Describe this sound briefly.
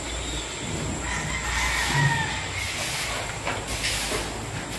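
Steady low rumble of yard ambience.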